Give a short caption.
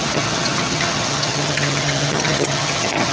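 Light clicks and taps of a hand handling a newly fitted engine drive belt on the alternator pulley, over a steady low background hum.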